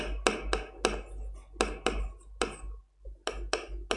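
Marker pen writing on a board: a run of short, irregular taps and strokes, each pen stroke a brief sharp click, fairly faint.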